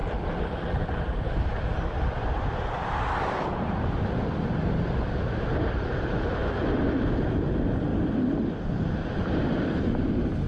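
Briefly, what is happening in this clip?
Steady rush of wind on the microphone and tyre noise on asphalt from riding a Onewheel electric board at cruising speed.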